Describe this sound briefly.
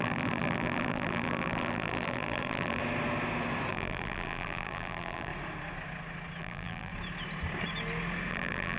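JCB backhoe loader's diesel engine running under load while it works soil with its front bucket.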